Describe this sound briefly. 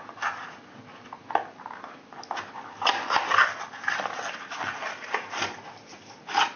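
A cardboard ammunition box being opened by hand and a plastic tray of brass rifle cartridges slid out of it, with scraping, rustling and sharp clicks.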